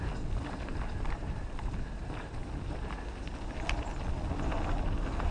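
Wind buffeting a moving camera's microphone, a steady low rumble with a thin hiss above it, and a few sharp clicks about four seconds in and again near the end.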